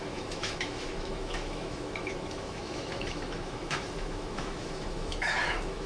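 Forks clicking and scraping against bowls and the wet sounds of pickled food being eaten, in scattered light ticks, with one short, louder breathy rush about five and a half seconds in.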